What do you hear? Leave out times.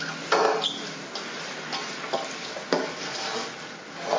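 Wet, chopped leafy greens being pushed by hand from a steel bowl into a steel pressure-cooker pot.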